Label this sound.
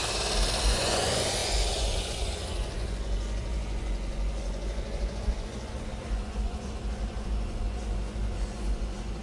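car engine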